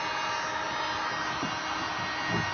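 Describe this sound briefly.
Handheld electric heat gun running steadily, its fan blowing with a faint whine, as a flattened PVC pipe rib is heated to soften it for bending.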